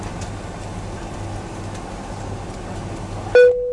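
Steady low cabin hum inside a Boeing 757-200. About three and a half seconds in it is broken by a single loud cabin chime that rings for about a second. The hum drops away sharply as the chime sounds.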